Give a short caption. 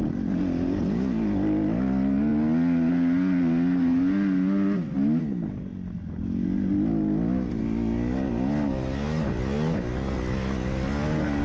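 A 250cc Kawasaki dirt bike engine heard up close from on the bike, revving hard and dropping back again and again as the rider works the throttle and shifts gears.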